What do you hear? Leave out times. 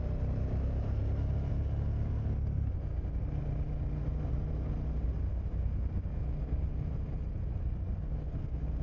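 KTM 1290 Super Adventure S's V-twin engine running while under way, over a steady rush of wind noise. The engine pitch shifts several times.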